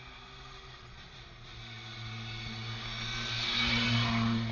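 Škoda Fabia R5 rally car's turbocharged four-cylinder engine running at a steady low pitch as the car rolls slowly past close by, growing louder to a peak about three and a half seconds in.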